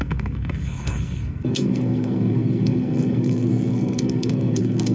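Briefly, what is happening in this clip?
Hands handling cardboard and plastic packaging: scratching, scraping and sharp clicks over a low steady hum.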